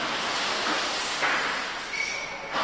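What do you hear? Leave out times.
Steady machinery noise of a factory assembly hall.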